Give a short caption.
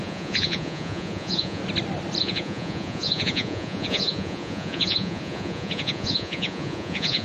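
Common mynas calling at a nest with chicks.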